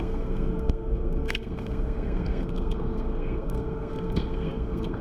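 Steady road-traffic noise from passing cars with a constant hum under it, and a few sharp clicks and cracks, the sharpest about one and a half seconds in, as a spicy braised rabbit head is pulled apart by hand.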